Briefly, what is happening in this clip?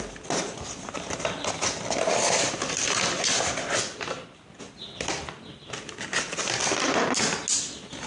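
Clear plastic packaging insert crinkling and clicking as a Funko Pop vinyl figure is tipped out of its cardboard box and worked free of the plastic, with a few sharp taps of cardboard and plastic. The crinkling comes in two louder stretches, with a short lull in between.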